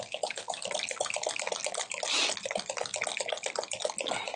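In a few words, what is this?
clicking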